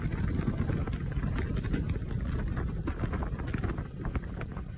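Wind buffeting the microphone on a moving motorbike, over a steady rumble of engine and tyres on asphalt.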